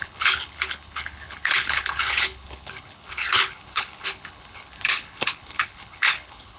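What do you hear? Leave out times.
Irregular metallic clicks and clatters of an SSD being slid into and seated in a metal hard-drive caddy, a dozen or so sharp taps.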